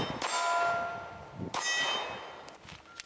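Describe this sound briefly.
Glock 19 9mm pistol fired in three quick strings of shots, each hit answered by the clang and ringing of steel targets.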